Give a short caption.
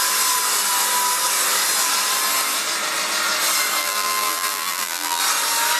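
KS-200 household multi-purpose woodworking machine cutting a wooden board fed through it by hand, a loud steady cutting noise over the motor's hum.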